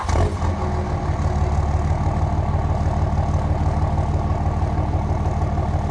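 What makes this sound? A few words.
truck engine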